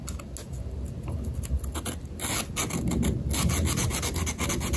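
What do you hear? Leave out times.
A tiny brass fitting rubbed back and forth on sandpaper backed by a steel ruler, to open up its slot a little at a time. A few light clicks come first.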